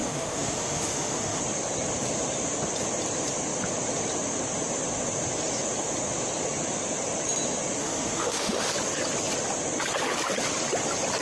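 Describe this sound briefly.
Steady outdoor river ambience with a constant high drone of insects.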